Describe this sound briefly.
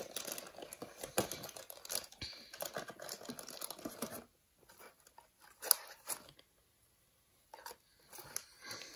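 Trading cards being handled on a tabletop.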